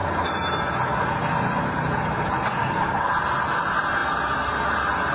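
A motor vehicle running steadily, a continuous even engine and road noise with no change in pitch.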